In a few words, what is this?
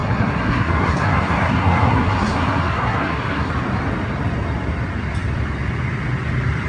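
road traffic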